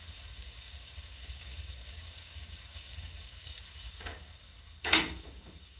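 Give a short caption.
Eggs frying in a pan on a gas burner, a steady sizzle.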